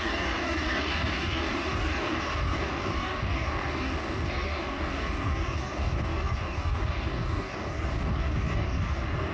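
Jet airliner's engines running at takeoff power: a loud, steady roar that eases off slightly over the last few seconds.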